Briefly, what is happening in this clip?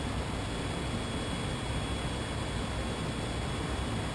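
Steady rushing noise of airflow and jet engines inside a private jet's cockpit, descending on final approach.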